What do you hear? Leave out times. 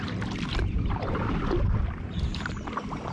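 Kayak paddle strokes: the blade dipping and pulling through calm water with irregular splashes and drips at an unhurried pace.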